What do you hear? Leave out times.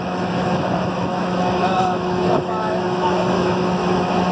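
Vertical wind tunnel for indoor skydiving running: a steady rush of air with a constant low hum from its fans.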